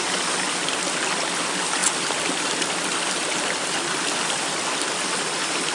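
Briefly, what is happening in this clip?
A small forest stream flowing steadily over rocks, an even rush of running water.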